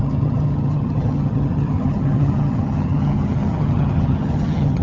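Condenser fan of a rooftop heat pump package unit running with a steady, even hum, while the unit's indoor blower motor stays off: the fault being chased.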